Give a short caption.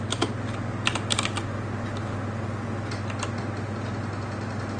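Typing on a computer keyboard in short bursts of keystrokes with pauses between, over a steady low hum.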